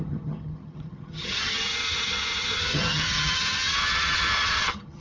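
Cordless drill boring a wire hole through a resin-cast corn cob lure blank. The motor's high whine starts about a second in and holds for about three and a half seconds, its pitch rising slightly, then stops abruptly.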